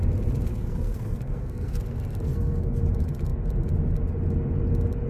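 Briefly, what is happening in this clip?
Car engine and road noise heard from inside the cabin while driving.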